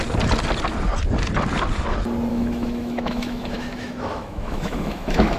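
Scott Ransom full-suspension mountain bike descending a rocky dirt trail at speed: tyres rumbling over rock and loose dirt, the bike rattling and knocking over the bumps. About two seconds in, a steady hum comes in and runs for about two seconds.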